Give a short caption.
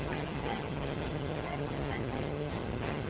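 Loud, steady outdoor noise with wind buffeting the phone's microphone in an uneven low rumble, and faint voices now and then.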